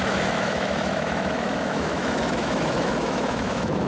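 Mi-28 Havoc attack helicopter in flight: steady rotor and twin turboshaft engine noise.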